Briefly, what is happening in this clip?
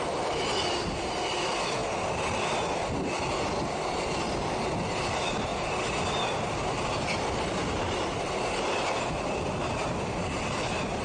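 Container freight train's loaded flat wagons rolling past close by at speed: a loud, steady rush of wheel and rail noise with the clatter of wheels over the rail joints and faint high ringing from the wheels that comes and goes.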